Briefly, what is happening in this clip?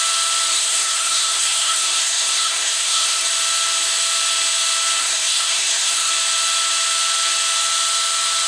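Arbortech Mini Pro power carver running with a steady high-pitched whine, its spinning cutter dipping into the wood to carve rows of scallop texture.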